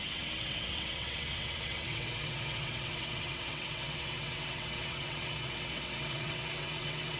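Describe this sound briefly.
Electric mini food chopper's motor running steadily as it blends eggs and coconut flour into a batter.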